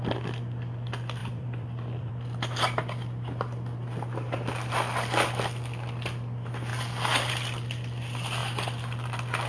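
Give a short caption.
A cardboard hobby box of Bowman Draft baseball cards being handled, its foil-wrapped packs pulled out and stacked: scattered rustles and light knocks.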